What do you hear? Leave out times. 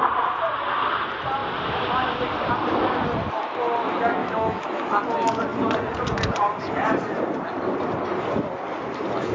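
Voices of people talking, over a steady rush of jet noise from the Red Arrows' BAE Hawk T1 jets and wind on the microphone.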